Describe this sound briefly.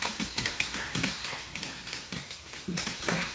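Two dachshunds play-fighting on a hardwood floor: their claws click and scrabble irregularly on the wood, mixed with the dogs' own play noises.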